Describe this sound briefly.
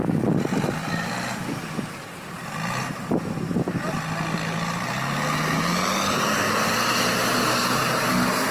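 Off-road 4x4 engine revving up hard again and again as the truck tries to climb a steep muddy bank, the pitch rising with each push and dropping back. In two stretches the engine is joined by a rapid clatter of knocks as the truck bounces and scrabbles on the slope.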